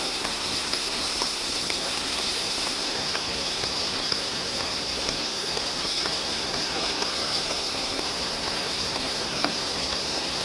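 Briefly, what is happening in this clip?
Mountain stream rushing through a narrow rock gorge.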